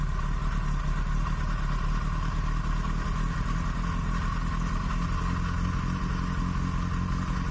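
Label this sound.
car engine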